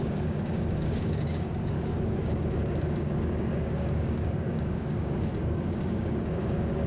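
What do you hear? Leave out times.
Bus engine and road noise heard inside the passenger cabin while driving.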